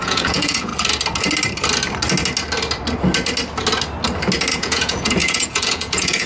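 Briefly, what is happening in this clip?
Hand come-along being ratcheted, its pawl clicking in quick runs as it winches a boat hull up onto a trailer.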